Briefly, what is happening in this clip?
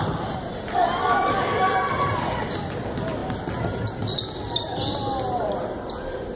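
A basketball being dribbled and bouncing on a hardwood gym floor during play, with people's voices in the echoing hall throughout.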